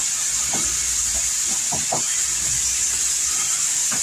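Soft handling sounds of cooked manicotti shells being picked up and stuffed with grated cheese by hand: a few scattered small taps and clicks, the clearest about two seconds in. Under them runs a steady hiss.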